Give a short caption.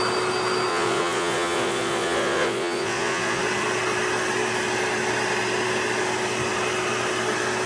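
Shop vacuum running steadily as dust extraction for a Festool Domino joiner cutting mortises.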